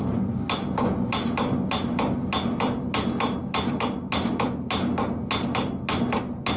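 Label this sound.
hammer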